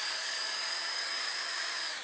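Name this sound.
drill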